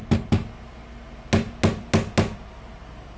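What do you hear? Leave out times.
A soft-faced mallet tapping a metal punch, driving a glued wooden plug into the truss-rod access of a Stratocaster neck.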